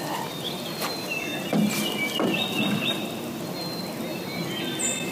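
Two wooden knocks about two-thirds of a second apart: a big stick carried crosswise in a dog's mouth bumping against the railing of a narrow footbridge. Birds chirp faintly in the background.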